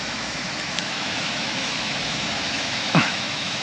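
Steady outdoor rushing noise, with one short sharp whistle sliding quickly down in pitch about three seconds in.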